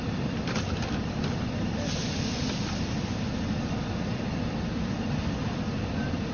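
Truck's diesel engine idling with a steady low rumble, heard from inside the cab. A few light clicks come about half a second in, and a short hiss about one and a half seconds in.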